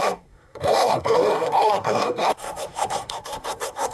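Hand file rasping along the edge of a stainless steel spatula blade during final shaping, in repeated strokes with a short break just before the first second. About two and a half seconds in, the strokes turn lighter and quicker, about four or five a second.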